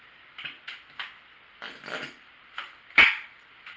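Handling noise from a plastic squeeze ketchup bottle and food packaging on a table: a series of light clicks and knocks, a brief rustle about two seconds in, and one sharp, louder knock just after three seconds.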